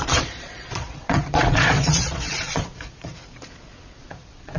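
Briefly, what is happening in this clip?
Paper trimmer cutting sheets of card.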